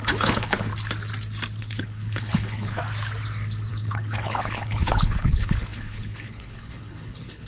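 Kayak paddle strokes through swamp water, with the blades splashing in and water dripping and trickling off them, over a steady low hum. A low rumble about four and a half seconds in is the loudest part.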